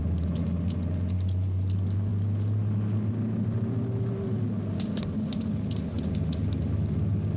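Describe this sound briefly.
Bus engine running with a steady low drone throughout, as the bus pulls away and travels.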